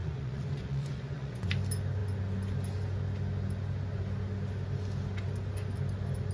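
Kitchen knife cutting tomatoes on a plastic cutting board, with a few faint taps of the blade on the board. Under it runs a steady low hum that gets a little louder about one and a half seconds in.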